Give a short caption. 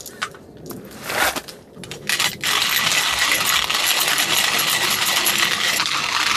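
Coffee beans rattling into a hand-cranked coffee grinder.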